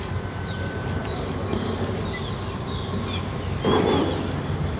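Small birds chirping over and over, short high chirps on a steady low hum. About three and a half seconds in there is a brief, louder noisy sound.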